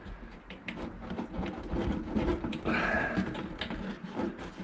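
Hands working at the fuel line's plastic quick-release clip under the raised fuel tank: scattered small clicks and rubbing as the clip is squeezed and pushed, without it yet coming free.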